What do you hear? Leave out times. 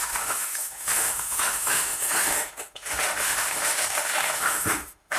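Thin plastic carrier bag and instant noodle packets rustling and crinkling as the packets are pulled out and handled, in several bursts with short pauses between.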